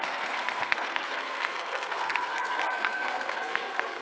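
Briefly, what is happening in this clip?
Arena audience applauding.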